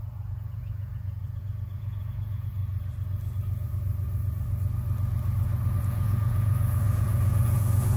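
Diesel freight locomotives leading an empty coal train approaching, their engine rumble growing steadily louder. Rail and wheel noise builds in over the last couple of seconds as the train nears.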